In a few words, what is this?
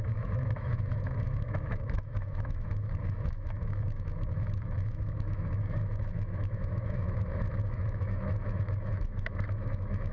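wind noise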